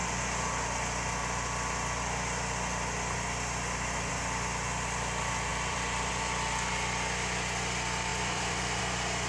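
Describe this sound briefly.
A small engine running steadily at an even speed, with no change in pitch.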